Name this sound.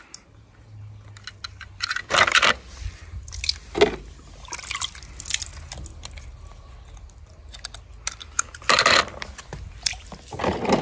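handling noise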